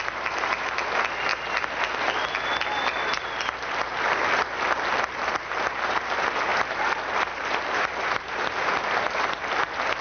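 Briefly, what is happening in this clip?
Audience applauding steadily, a dense sustained clapping, with a few short cheers rising above it now and then.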